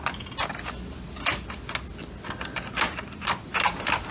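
Scattered light plastic clicks and taps of model railway coaches being handled and coupled on the track, the sharpest click about one and a half seconds in.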